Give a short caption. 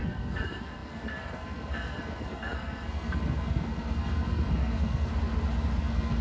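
Norfolk Southern freight train's diesel locomotives rumbling low as the train starts off.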